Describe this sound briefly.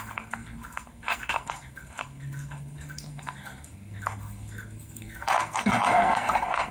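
3D-printed plastic gears and frame parts of a wind-up toy car being handled and fitted together: scattered light clicks, taps and rattles.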